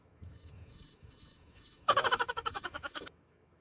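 Cricket chirping: a steady high trill that starts about half a second in, joined past the halfway mark by a louder, rapidly pulsing call, both cutting off suddenly near the end.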